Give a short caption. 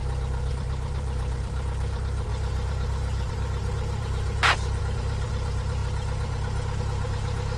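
Cessna 172's piston engine and propeller running steadily at idle, heard from inside the cockpit.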